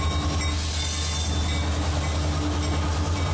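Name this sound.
freight train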